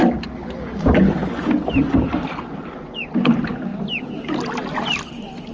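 Kayak paddle strokes: the blade dipping and splashing in the water, with drips and knocks, about once a second. A few short falling chirps sound between the strokes.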